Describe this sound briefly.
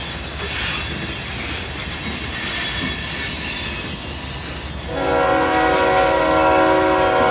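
Covered hopper cars of a freight train rolling past, wheels squealing in a thin, high, steady tone on the curve. A multi-chime locomotive horn sounds over it: two long blasts, a short one.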